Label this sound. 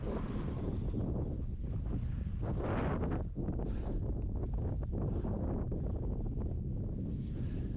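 wind noise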